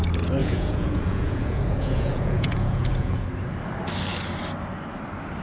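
An aerosol spray-paint can hisses in several short bursts; the longest comes about four seconds in. Under it a vehicle engine hums low and steady, fading about halfway through.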